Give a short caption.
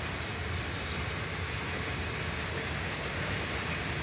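Empty container flat wagons of a freight train rolling slowly along the rails, a steady wheel-on-rail noise with no distinct clicks or squeals.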